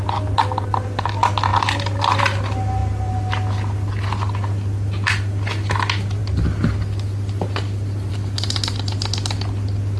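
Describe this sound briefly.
Hard plastic parts of a toy tracked excavator clicking and rattling as they are handled and pried apart.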